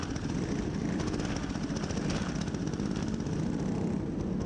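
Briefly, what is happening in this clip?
Predator single-cylinder four-stroke kart engine running steadily, heard close up from on board the kart.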